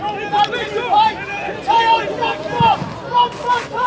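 Distant shouts and calls of voices from the pitch and the crowd at a football match, short and scattered, with one dull thud a little before the three-second mark.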